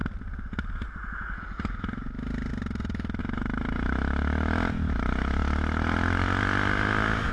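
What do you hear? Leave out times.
Yamaha XT660X single-cylinder four-stroke engine running through aftermarket Leo Vince exhausts while riding.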